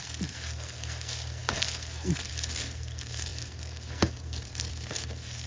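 Leaves and stems of a turkey berry bush rustling and crackling as it is handled to pick the berries, with three sharp snaps. A steady low hum runs underneath.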